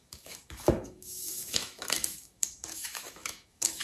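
Tarot cards being flipped face up and slid across a wooden tabletop: a series of soft card snaps and taps, the loudest about a second in.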